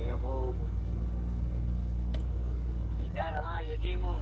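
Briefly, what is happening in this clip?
Truck engine running steadily, heard from inside the cab as a deep, even drone.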